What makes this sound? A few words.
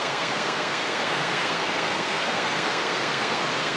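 river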